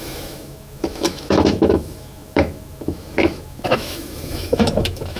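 Irregular knocks and clunks of the washing machine's panels and parts being handled and moved, about nine in all, the loudest a quick cluster about one and a half seconds in.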